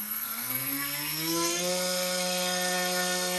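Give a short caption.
RaceStar BR1811 2000KV brushless outrunner motor spinning a small propeller under an ESC.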